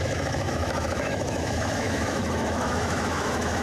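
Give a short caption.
Helicopter flying low overhead: its rotor and engine are loud and steady throughout, with a low hum underneath.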